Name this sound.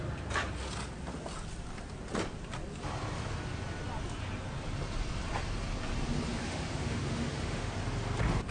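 power tool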